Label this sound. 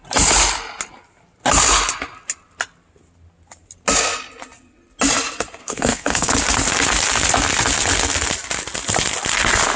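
axe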